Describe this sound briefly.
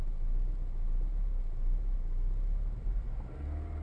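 Toyota 1ZZ-FE four-cylinder engine idling cold, heard from inside the cabin.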